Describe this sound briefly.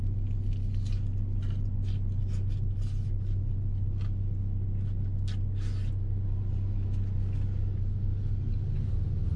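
Steady low hum of a car idling, heard from inside the cabin. Over it, a person bites into and chews a chicken burger.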